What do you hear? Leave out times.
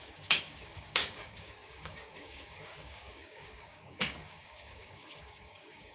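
Sharp hand slaps, skin on skin, about ten of them at irregular intervals.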